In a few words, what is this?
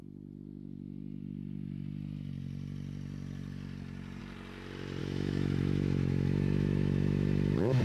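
motorcycle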